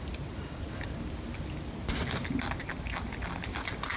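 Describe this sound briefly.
A common brushtail possum crunching on a raw carrot: faint, scattered crisp bites with quieter chewing between them.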